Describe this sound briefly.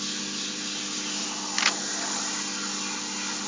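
GAAHLERI 98D airbrush with a 0.5 mm nozzle spraying paint.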